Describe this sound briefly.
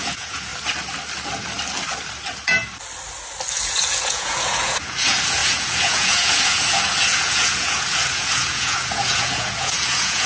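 Onion and tomato masala sizzling in hot oil in a metal wok while being stirred with a wooden spatula.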